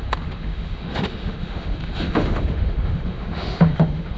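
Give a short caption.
Canoe being paddled across a choppy lake, with wind rumbling on the microphone and water slapping the hull.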